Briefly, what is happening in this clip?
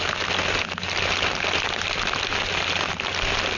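Steady, even hiss of water, like rain falling or a stream rushing, with no break.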